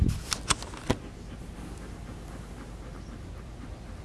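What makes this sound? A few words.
puppy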